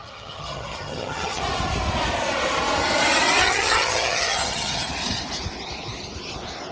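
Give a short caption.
Turbine-powered RC model jet (Albatros L-39 with a JetCat 180 turbine) making a flypast.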